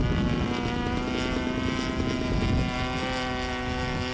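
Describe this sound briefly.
Zenoah G26 single-cylinder two-stroke gas engine of a large-scale Hanger 9 Cessna 182 RC plane, turning a 16x8 propeller in flight overhead. It runs as a steady drone with many overtones.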